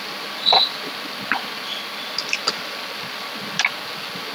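A few faint, sharp computer mouse clicks, spaced about a second apart, as items are selected in diagramming software.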